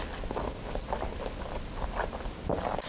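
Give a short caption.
Close-miked eating of saucy spicy noodles: wet mouth clicks and chewing, with a few longer slurps as bundles of noodles are pulled into the mouth.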